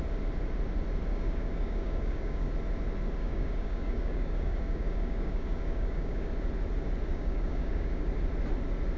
Staničné námestie, Košice-Staré Mesto, Slovakia - Trains at Košice Station
Train to Bratislava headed by diesel locomotive is leaving the station. Electric locomotive idling at the same platform. Short communication of station dispatcher and station announcement.
Východné Slovensko, Slovensko, 15 September